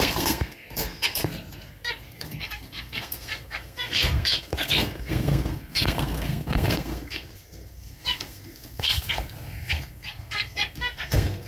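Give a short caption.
Zebra finches giving short nasal squeaky calls, mixed with scattered knocks, clicks and wing flutters as the birds move about.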